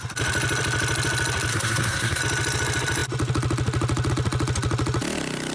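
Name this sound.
ATV engine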